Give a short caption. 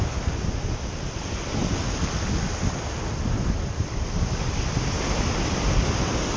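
Sea waves breaking and washing over a rocky shoreline in a steady surf wash.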